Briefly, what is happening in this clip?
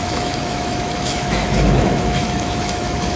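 Silicone spatula stirring and scraping spiced potato stuffing in an aluminium kadai over a low flame.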